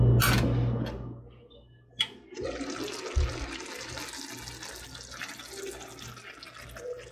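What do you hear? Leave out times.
A pot of noodles with eggs and broccoli simmering on the stove, giving a steady crackling sizzle that slowly fades.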